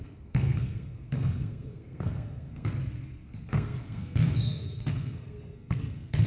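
Basketball dribbled on a hardwood gym floor: sharp bounces about once a second as the player drives to the basket. A few short high squeaks, most likely sneakers on the hardwood, come between the bounces.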